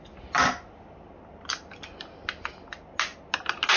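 Light plastic clicks and taps from handling a cream cheese tub and its plastic lid: one sharp click about half a second in, scattered small ticks, then a quick cluster of clicks near the end.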